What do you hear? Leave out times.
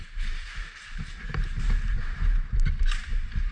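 Rustling gear and footsteps of a player on the move, close to a body-worn camera, with irregular low rumbling handling noise on the microphone and scattered sharp clicks.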